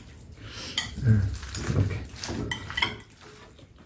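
Metal chopsticks clinking against bowls while noodles and vegetables are mixed: about four sharp clinks, each with a short ring, over soft rustling of the food.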